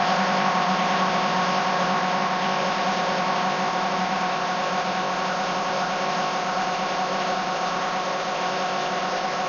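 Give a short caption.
Suzuki GSX-R600 inline-four engine running at a steady cruising speed, a high, even whine heard from the bike itself.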